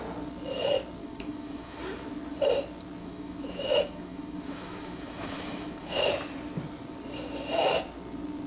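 A karateka's forceful, audible kata breathing: about seven short, noisy breaths spaced one to two seconds apart as he moves slowly through an open-hand kata, over a steady low hum.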